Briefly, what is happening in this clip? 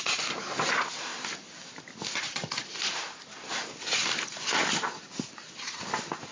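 Magazine pages being turned and brushed by hand close to the microphone: an irregular run of papery swishes and crinkles, with a few sharper rustles.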